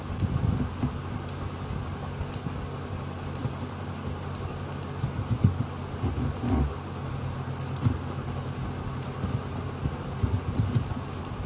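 Scattered keystrokes on a computer keyboard mixed with mouse clicks, over a low steady electrical hum.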